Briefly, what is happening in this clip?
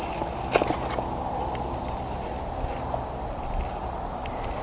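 Steady low outdoor rumble on the camera microphone, with scattered small clicks and taps from handling a baitcasting rod and reel while fishing a spinnerbait.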